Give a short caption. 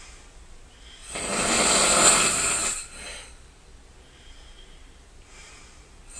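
A person snoring loudly.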